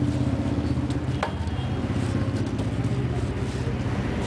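A steady low engine hum, like a vehicle idling close by, with a single sharp click about a second in.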